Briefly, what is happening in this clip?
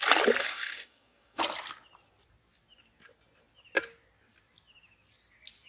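Pond water splashing and sloshing as it is scooped with a steel bowl.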